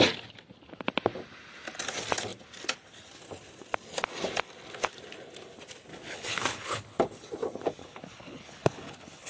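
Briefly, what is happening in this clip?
Kittens moving about on cardboard and paper in a plastic crate.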